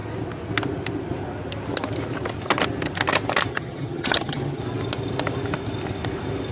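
A plastic bottle watering a seed tray: scattered sharp clicks and crackles, thickest in the middle, over a steady low hum.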